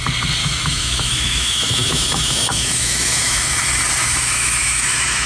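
Air hissing into a vacuum marinating canister as its lid knob is turned to open, releasing the vacuum. A couple of sharp clicks sound a little over two seconds in, and the hiss fades out near the end.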